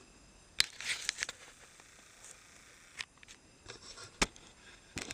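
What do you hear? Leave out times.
Scattered sharp clicks and light clatter of handling, in half a dozen short bursts with quiet between them.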